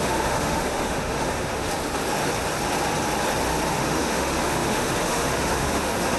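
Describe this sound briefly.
Drift kart's engine running at speed, heard from on board the kart: a loud, steady din with a faint whine that rises and falls a little.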